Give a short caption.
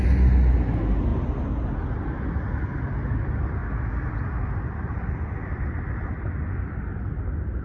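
A van drives past over the crossing.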